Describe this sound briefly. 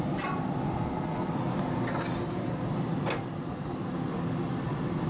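Wood pellet grill running with a steady mechanical hum and rumble, its fan going while the grill cooks. Several sharp light metal clicks and clinks sound over it as the meat probe and its wire knock against the grill grate.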